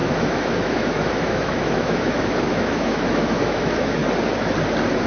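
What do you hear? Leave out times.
Steady rush of water from a small stream flowing over stones.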